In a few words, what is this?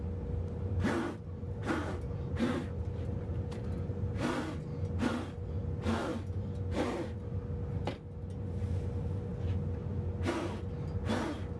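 tongs and pots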